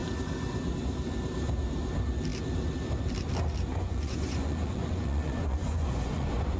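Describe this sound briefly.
Nankai 6200-series electric train running in alongside the platform.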